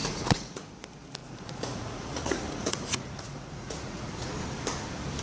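Footsteps and camera handling in a concrete parking garage: scattered light clicks and knocks, with one sharper knock under half a second in, over a low steady rumble.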